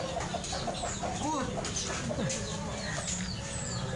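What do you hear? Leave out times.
Chickens clucking softly.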